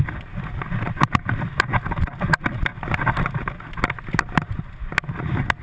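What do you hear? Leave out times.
Mountain bike riding fast down a dirt forest trail: a steady rumble of the ride with the bike and camera mount rattling and knocking constantly over bumps.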